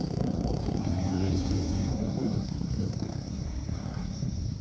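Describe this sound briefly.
Two-wheel-drive motorcycle's engine revving up and falling back again and again as it pulls under load through soft sand and mud. A steady high-pitched hiss runs under it throughout.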